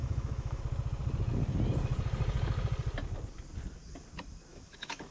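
Motor scooter engine running as the scooter slows and pulls over, then dying down about two and a half seconds in, leaving a few light clicks.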